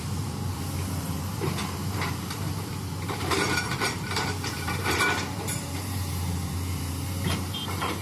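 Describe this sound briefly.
LiuGong tracked excavator's diesel engine running steadily with a low hum while it digs.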